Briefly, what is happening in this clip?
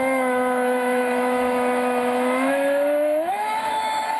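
Traxxas Spartan RC speedboat's brushless electric motor whining as the throttle is worked.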